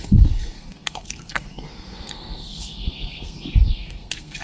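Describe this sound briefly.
Small pinches of damp bleak groundbait landing in still water with light plops and drips, and two dull thumps.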